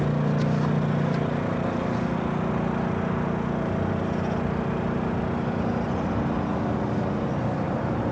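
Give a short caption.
Steady engine hum from an idling vehicle.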